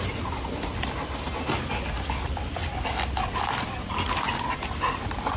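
Rottweiler gnawing at a partly husked green coconut held in a person's hand: a few sharp crunches of teeth on the husk.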